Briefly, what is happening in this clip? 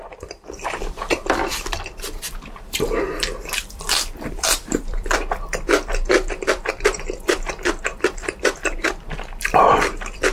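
Close-miked eating sounds: Chinese-Korean food chewed with dense, rapid wet clicks and smacks, broken by a few noisy slurps of noodles.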